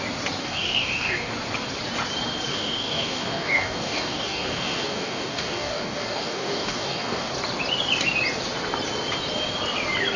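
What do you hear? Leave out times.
Birds calling outdoors: many short, sweeping chirps and brief trilled notes scattered throughout, over a steady high insect drone.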